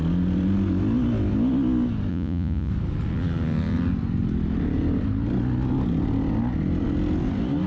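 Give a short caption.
KTM 350 SX-F four-stroke motocross bike's engine ridden hard, its pitch rising and falling again and again as the rider opens and shuts the throttle and shifts gear. Other dirt bikes are running on the track ahead.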